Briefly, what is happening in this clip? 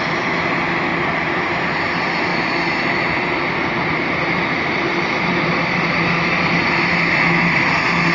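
Aircraft engines running steadily: a loud, even rush with several held tones that waver slightly in pitch.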